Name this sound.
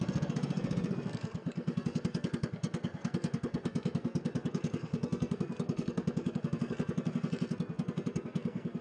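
boat engine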